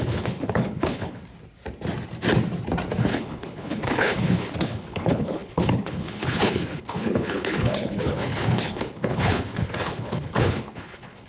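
Irregular knocks, taps and rustling from handling the airgun's box and packaging while unboxing it.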